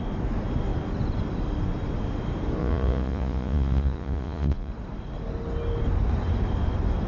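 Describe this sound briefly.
Outdoor night ambience.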